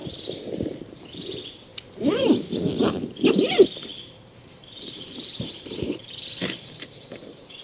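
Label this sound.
birds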